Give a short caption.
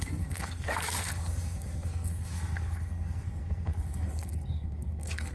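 Water sloshing and splashing over a steady low rumble.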